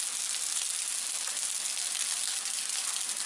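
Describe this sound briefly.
Rice sizzling in a hot steel wok, a steady frying hiss.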